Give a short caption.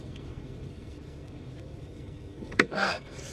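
A small crab being handled and dropped into a plastic bucket.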